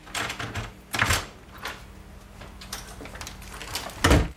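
A door opening and a paper grocery bag rustling as someone comes in, with a few knocks, then a loud thump near the end as the door shuts. A faint steady hum sits underneath.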